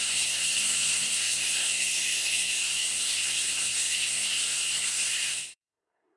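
A steady, high-pitched mechanical ratcheting whir that cuts off suddenly near the end.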